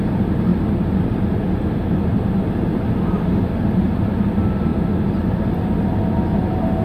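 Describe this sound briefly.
Steady low rumble of a car idling, heard from inside its cabin.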